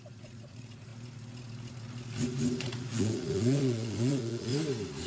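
Honda CBX 1000's air-cooled inline six-cylinder engine idling, then blipped about four times in quick succession from about two and a half seconds in, and revving up steadily near the end.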